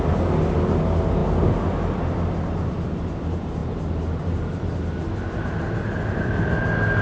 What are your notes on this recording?
Railway level crossing, Traffic Sound, Train traveling through, Zoom H2n MS+XY